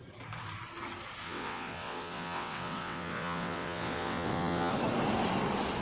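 Car driving past on a city street, its tyre and engine noise swelling gradually to a peak about four and a half seconds in, then easing slightly.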